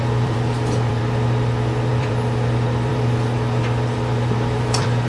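Steady low machine hum with a few faint steady tones above it, with one faint click near the end.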